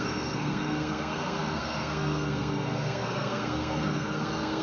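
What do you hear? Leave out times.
Royal commercial upright vacuum cleaner running steadily as it is pushed over carpet: a constant motor hum with a higher whine above it.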